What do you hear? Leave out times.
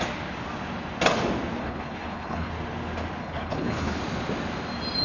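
JR Central 211-series electric train standing at the platform with a steady low hum.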